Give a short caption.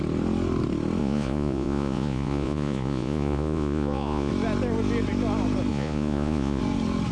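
Yamaha WR250R's single-cylinder four-stroke engine running under load on a rocky climb, its revs rising and falling as the throttle is worked.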